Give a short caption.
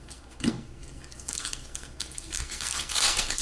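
Foil trading-card pack wrappers crinkling and tearing as they are ripped open by hand, with cards being handled between the spells of rustling.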